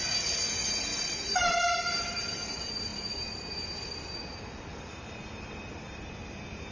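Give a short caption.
Freight train of open box wagons rolling through the station behind an electric locomotive.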